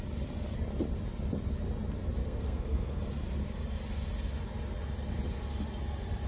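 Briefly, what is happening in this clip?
Steady low rumble with a hiss over it, from a burning yacht being doused by firefighters' hoses, with a few faint knocks.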